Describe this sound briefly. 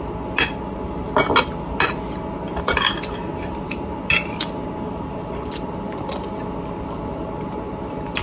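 Metal spoon clinking and scraping against a plate as food is scooped up, in scattered sharp clicks with long gaps between them. A faint steady hum sits underneath.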